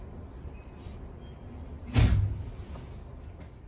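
Steady low rumble inside a stopped electric commuter train, with one sudden loud thump about two seconds in.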